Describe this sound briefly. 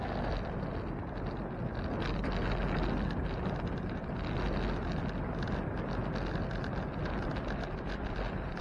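Wind rushing over the microphone during a bicycle ride: a steady low noise that swells and eases.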